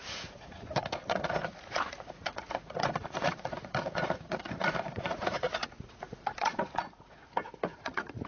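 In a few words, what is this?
cookware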